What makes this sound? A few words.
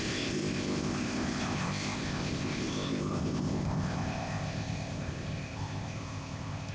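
vehicle engine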